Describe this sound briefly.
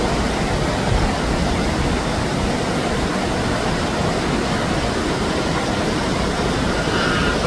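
Shallow mountain stream running over rocks: a steady rush of water.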